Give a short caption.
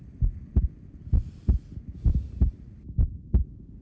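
Pointe shoes knocking on a studio floor as a dancer steps on pointe.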